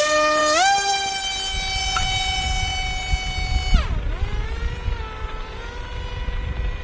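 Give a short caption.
Electric motor and propeller of an S800 Sky Shadow FPV flying wing spinning up for an autolaunch. The whine rises steeply, holds a high pitch.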